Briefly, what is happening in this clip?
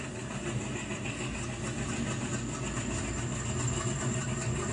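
ALCo diesel locomotive engine chugging hard as the locomotive accelerates, heard through a screen's speakers.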